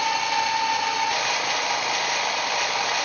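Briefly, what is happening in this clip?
Mini mill running an end mill along the edge of a steel bar to square it up.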